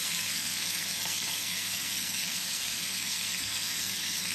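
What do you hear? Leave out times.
Pork chops frying in hot oil in a non-stick pan: a steady sizzle.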